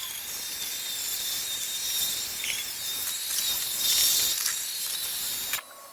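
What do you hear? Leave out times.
iRobot Roomba 870 robot vacuum running, its sound fast-forwarded into a high-pitched mechanical chatter and hiss with scattered clicks.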